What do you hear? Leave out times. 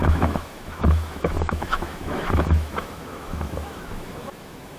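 Movement and handling noise on a chest-worn action camera.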